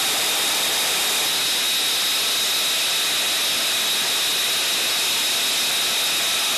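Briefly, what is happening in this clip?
F-35B Lightning II's Pratt & Whitney F135 turbofan running on the ground, a loud steady jet noise with a high, constant turbine whine over it.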